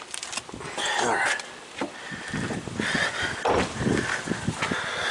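Handling and movement noises: scattered clicks, rustles and knocks, with one heavier thump a little past three and a half seconds in.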